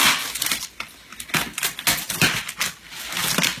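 Cardboard box being pulled and torn open by hand, with one loud burst about a quarter second in and several shorter tears and crinkles after it.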